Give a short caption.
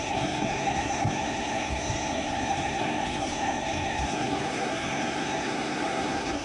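Scheppach HD2P 1250 W wet-and-dry vacuum cleaner running steadily with a crevice nozzle on its hose.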